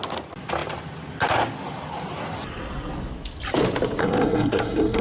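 A large plastic ball splashing into a clear plastic box filled with water and smaller balls: sharp knocks and splashing near the start, then a second burst of rapid clattering knocks and splashing about three and a half seconds in.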